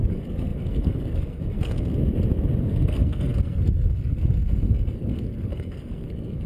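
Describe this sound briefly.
Downhill mountain bike rolling fast over a dirt trail: a steady rumble of knobby tyres and wind rushing over the microphone, with a few sharp knocks as the bike hits bumps.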